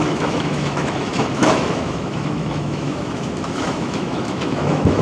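Demolition excavator's diesel engine running steadily while it pulls at a building, with a few sharp knocks and clatters of falling debris, one about one and a half seconds in and a cluster near the end.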